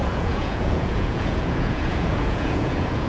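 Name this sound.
inline skates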